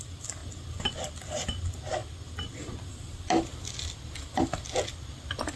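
Wooden chopsticks tapping and clicking on a ceramic plate while picking up a piece of fried tofu pocket sushi. There are a handful of light clicks, with one sharper click about halfway through.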